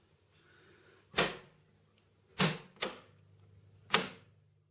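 Seep PM1 solenoid point motors snapping over as two model railway points are thrown together from one switch: four sharp clicks, the middle two close together, the points throwing firmly. A faint low hum lies underneath and cuts off just before the end.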